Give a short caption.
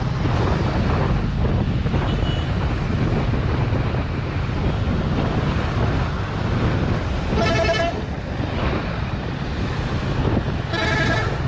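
Steady wind buffeting an action camera's microphone over the rumble of a vehicle riding along a busy road.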